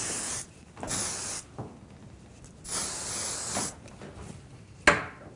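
Aerosol shine spray hissing onto hair in three short bursts, the last about a second long. A single sharp knock follows about five seconds in.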